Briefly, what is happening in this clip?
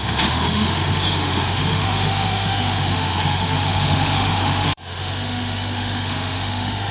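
Case 580K backhoe loader's diesel engine running steadily while working.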